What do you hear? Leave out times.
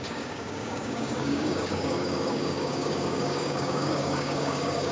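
Toilet tissue and kitchen towel converting machine running: a steady mechanical din from its rollers and drives.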